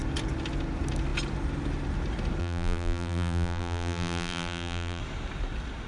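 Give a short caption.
A car driving, heard from inside the cabin: steady low road rumble and engine hum.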